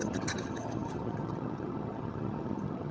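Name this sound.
toy handling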